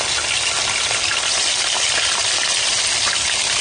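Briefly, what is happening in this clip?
Sheep brisket sizzling as it cooks.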